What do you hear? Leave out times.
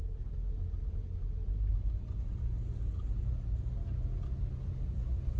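Low, steady rumble of a car driving slowly, heard from inside the cabin: engine and tyre noise on a rough street.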